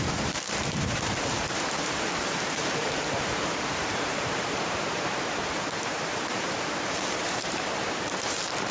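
Footsteps and brush rustling through forest undergrowth, with leaves and twigs crackling now and then, a few times near the end, over a steady hiss.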